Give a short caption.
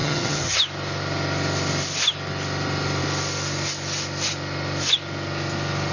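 Compressed air blowing the water out of a garden hose so it won't freeze: a steady hiss of air and water from the open end, over the steady hum of the air compressor.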